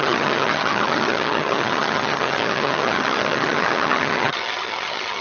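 Rushing water of a rocky mountain stream, a steady noise that drops suddenly in level, losing its low rumble, about four and a half seconds in.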